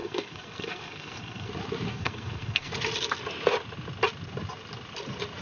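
Scattered clicks, knocks and rustles of hands handling a wooden stringed instrument, its strings and bridge, with plucked notes starting right at the end.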